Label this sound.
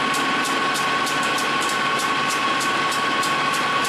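lathe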